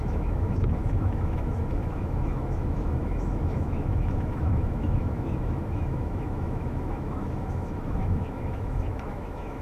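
Car cabin road and engine noise at low speed, a steady low rumble that eases off near the end as the car slows.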